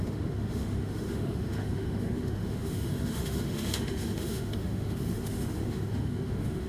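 Steady low rumble inside the cabin of an Airbus A330-300 taxiing, from its Rolls-Royce Trent 700 engines and the wheels rolling over the taxiway. A brief click about four seconds in.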